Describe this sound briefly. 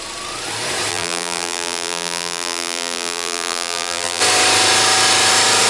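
Subaru Legacy 2.0GT spec B's turbocharged EJ20 flat-four idling steadily.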